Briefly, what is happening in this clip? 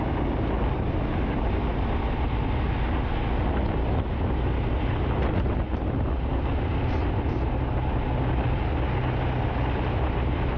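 Royal Enfield Himalayan's single-cylinder engine running at a steady cruising pace, its speed shifting slightly now and then, under a constant rush of wind and wet-road noise. A few faint ticks come through now and then.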